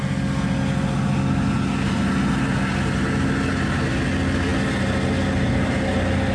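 MARC MP36PH-3C diesel-electric locomotive running with a steady engine drone over broad train noise, growing a little louder about one and a half seconds in.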